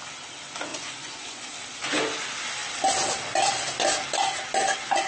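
Metal spoon scraping marinated chicken out of a steel bowl into a pot of frying onions, with the oil sizzling faintly underneath. From about two and a half seconds in, the spoon knocks repeatedly against the steel bowl in a quick series of ringing clanks.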